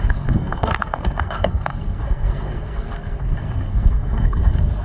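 Water splashing and sloshing as a common snook held on a lip grip is swished through the water beside a kayak to move water over its gills and revive it before release. A cluster of sharp splashes comes about a second in, over a low steady rumble.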